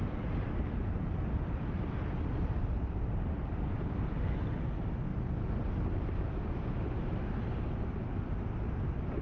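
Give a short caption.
Steady city street traffic noise, a constant low rumble.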